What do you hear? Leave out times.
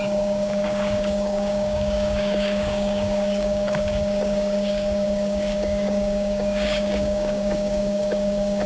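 Birds calling over a steady low hum.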